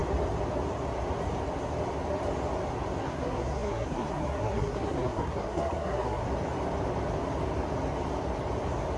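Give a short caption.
Singapore MRT train running underground, heard from inside the passenger car: a steady rumble of wheels on rail with a faint motor whine.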